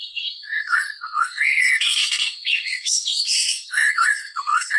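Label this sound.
bird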